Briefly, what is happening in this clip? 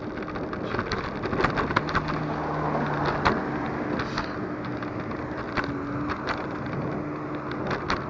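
Superpedestrian electric scooter riding over the road: a continuous rumble of its wheels on the tarmac, with many short knocks and rattles as it hits bumps.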